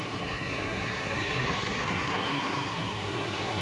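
Steady background noise of road traffic.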